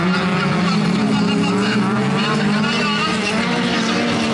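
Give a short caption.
Several race car engines revving hard on a dirt bilcross track, their pitch climbing and dropping again and again as the cars accelerate, shift and lift off for corners.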